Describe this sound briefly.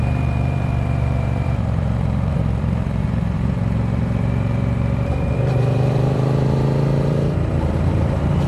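Triumph Speed Twin 900's parallel-twin engine running under way at road speed, heard from the rider's seat.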